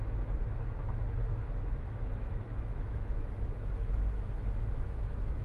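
Steady rain falling during a small thunderstorm, with a continuous low rumble underneath.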